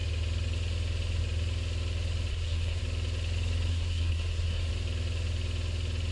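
A vehicle engine idling steadily, with a deep, even hum and a fast regular pulse from its firing.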